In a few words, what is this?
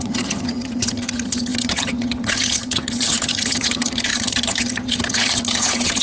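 card pack wrapper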